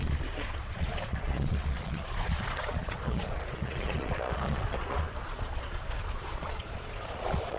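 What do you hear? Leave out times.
Wind buffeting the microphone in heavy, uneven gusts, over sea waves washing among concrete breakwater tetrapods.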